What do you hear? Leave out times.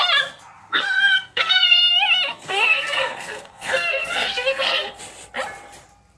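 Husky puppy whining in a string of high, wavering cries, about seven short ones in quick succession.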